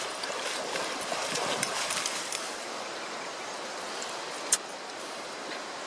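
Steady outdoor hiss with light splashing and pattering as golden retrievers wade out of the river shallows onto the sand in the first couple of seconds, and one sharp click about five seconds in.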